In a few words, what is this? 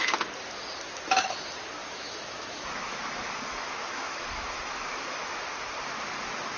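cookware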